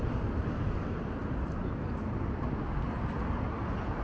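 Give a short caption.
City street ambience: a steady wash of road traffic noise, with no single event standing out.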